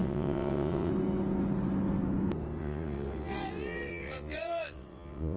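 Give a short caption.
Nissan 370Z's V6 engine heard from inside the cabin through an aftermarket exhaust, running steadily while driving.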